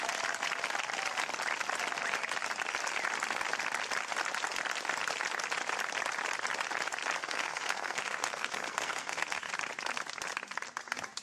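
Small audience applauding: steady clapping from a couple of dozen people that fades away near the end.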